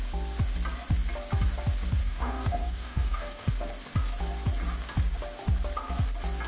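Chopped onion and garlic sizzling in hot corn oil in a nonstick sauté pan, stirred and pushed around with a spatula. Under the steady sizzle runs a regular pattern of low thumps, about three a second, with short held tones.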